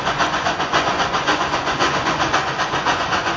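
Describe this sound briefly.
Central Railroad of New Jersey No. 113, an 0-6-0 steam locomotive, working toward the listener with a steady hiss of exhaust steam.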